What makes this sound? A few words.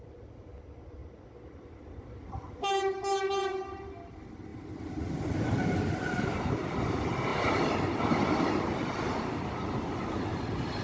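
freight train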